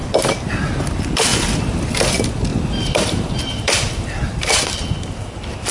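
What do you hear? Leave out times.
An axe chopping at the limbs of a felled tree.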